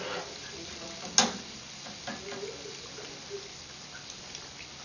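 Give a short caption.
Saltfish fritters deep-frying in oil, a steady sizzle.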